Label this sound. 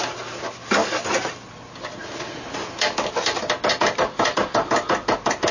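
mastic dabbing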